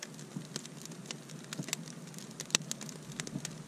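Small cherry-wood and dry-kindling fire crackling, with irregular sharp pops and snaps over a faint hiss.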